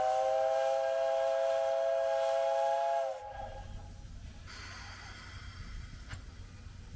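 Steam whistle of steam locomotive 8630 (JNR Class 8620) sounding one long blast, rising slightly in pitch as it opens, then cutting off about three seconds in. A quieter steady hiss of steam follows.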